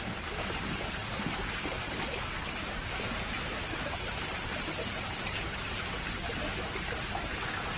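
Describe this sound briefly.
Running water, a steady rushing and trickling that never pauses.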